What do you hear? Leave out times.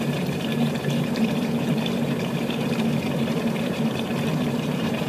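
KitchenAid variable-temperature electric kettle heating half a litre of water, a steady hissing noise with a low hum under it as the water climbs toward the boil.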